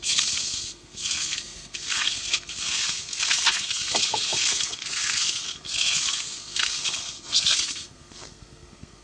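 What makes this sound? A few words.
scraping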